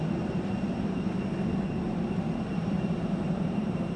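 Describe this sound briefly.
Apron noise of jet aircraft turbines running.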